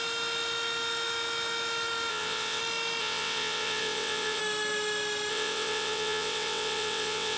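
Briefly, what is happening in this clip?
Dremel rotary tool whining steadily at high speed as its small wheel lightly works the rust off a corroded iron carbine receiver.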